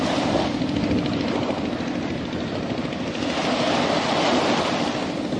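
Diesel locomotive engine running steadily with a low hum as it hauls a passenger train slowly toward the microphone, mixed with sea surf and wind noise.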